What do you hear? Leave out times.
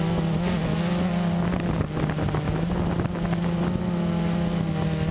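Quadcopter motors and propellers buzzing right next to the camera, the pitch rising and falling as the throttle changes.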